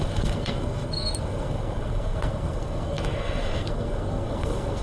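Small clicks and light handling noise from fingers working a tiny plastic ornament bulb plug and thin wire, a few sharp ticks spread through, over a steady faint hum.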